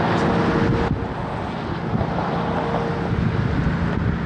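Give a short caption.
Federal Signal Thunderbolt 1000T civil defense siren sounding, a steady tone that swells and fades.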